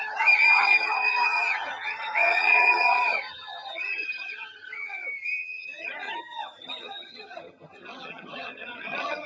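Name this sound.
crowd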